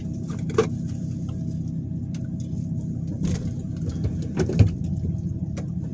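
Steady low hum of a stopped car idling, heard from inside the cabin, with a few soft clicks and taps.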